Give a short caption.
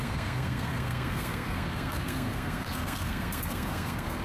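Steady low outdoor rumble.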